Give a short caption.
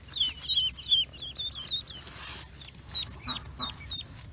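Ducklings peeping: rapid strings of short, high peeps, with a few brief pauses.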